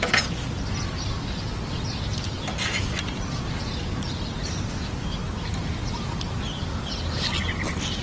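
Small birds chirping now and then over a steady low rumble. A metal spoon clinks in the metal tray of rice noodles about half a second and three seconds in. Near the end a mouthful of num banh chok noodles is slurped, the loudest sound.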